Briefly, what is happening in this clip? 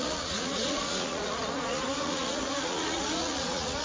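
Several radio-controlled short course race cars running together, their small engines revving up and down in overlapping, constantly changing pitches.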